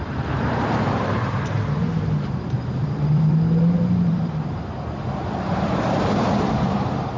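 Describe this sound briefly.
Road traffic passing.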